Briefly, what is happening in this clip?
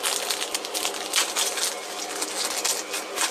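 Foil wrappers of Adrenalyn XL football card packets crinkling as they are handled, with cards being shuffled: scattered sharp crackles.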